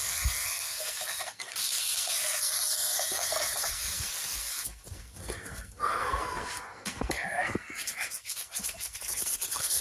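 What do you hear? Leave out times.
Spray bottle misting the air.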